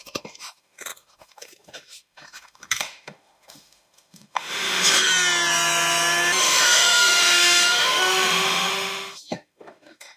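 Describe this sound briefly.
Plastic vacuum bag rustling and crinkling as it is handled.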